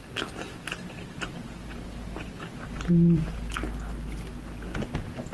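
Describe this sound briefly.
A person chewing a mouthful of egg fried rice mixed with crispy seaweed.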